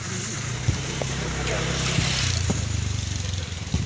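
A volleyball being struck several times in a rally, sharp slaps spread through the few seconds, the strongest about a second, two seconds and four seconds in. Under them runs a steady low motor hum, with faint voices of players.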